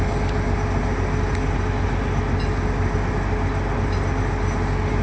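Heavy diesel engines of mobile cranes running steadily during a tandem lift, a constant low drone with a thin steady whine above it.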